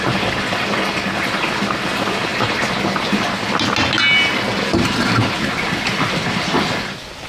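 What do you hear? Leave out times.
Fish simmering in a beer braise in a pot on a gas stove, a steady bubbling and crackling with occasional stirring scrapes.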